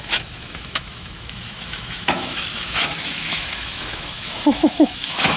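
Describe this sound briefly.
Fish sizzling on a grill, with scattered sharp clicks.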